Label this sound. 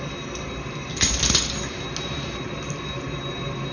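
sink water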